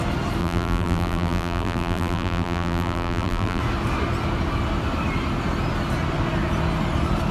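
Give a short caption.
City street ambience: indistinct voices of passers-by and traffic, over a steady low hum that runs throughout.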